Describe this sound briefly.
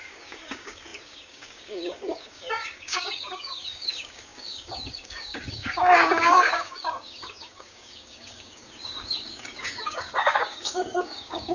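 A flock of chickens, hens and roosters, clucking on and off.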